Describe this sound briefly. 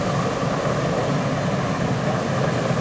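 Steady low drone of a passing car ferry's engines.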